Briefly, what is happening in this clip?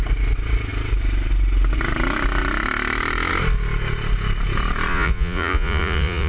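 350 BSA scrambler's single-cylinder four-stroke engine ridden hard in a race, revving up and dropping back again and again as the throttle is opened and shut, heard onboard from the rider's helmet.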